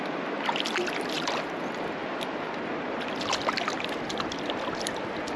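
Shallow, cobble-bottomed river flowing around a wading angler's legs: a steady rush of water with scattered small splashes and clicks.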